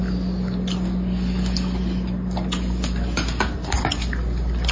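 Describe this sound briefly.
A dog eating dry kibble from a stainless steel bowl, with irregular sharp crunches as it chews. A steady low hum runs underneath.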